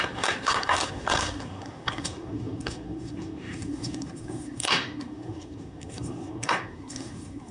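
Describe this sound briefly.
Hands opening a cardboard chocolate box and its wrapping.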